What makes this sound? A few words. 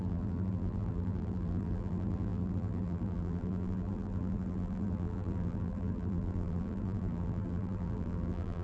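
airplane engine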